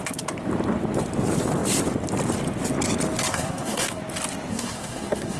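Metal trowel digging and scraping into wet mud: irregular crunches and scrapes.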